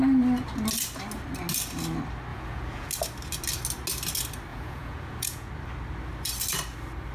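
Light clicks and scrapes of hands working shredded hash browns into a metal muffin pan, about half a dozen spread irregularly. A few short hummed notes come near the start.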